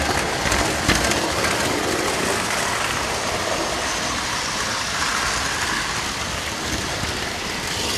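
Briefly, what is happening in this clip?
Large-scale model train running along its track, a steady rumble of wheels on rails heard from a camera riding on the train, with a few sharp clicks.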